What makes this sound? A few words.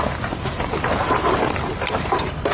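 handling noise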